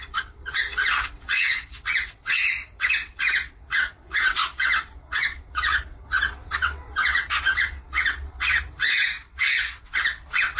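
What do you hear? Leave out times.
Cockatiel mating calls.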